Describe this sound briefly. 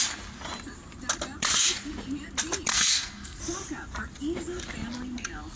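Pneumatic framing nailer driving nails into a timber plate.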